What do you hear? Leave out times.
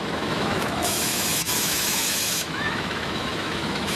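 Steel roller coaster running on its track: a steady rushing rumble.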